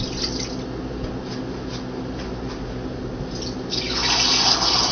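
Water poured from a small glass into the stainless inner pot of an Instant Pot pressure cooker, splashing briefly at the start. About four seconds in, a kitchen faucet is turned on and runs into a stainless steel sink; this is the loudest sound.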